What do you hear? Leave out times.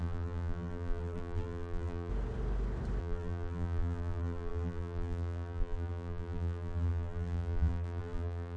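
Boat engine running steadily at a constant speed, a loud low drone that does not change.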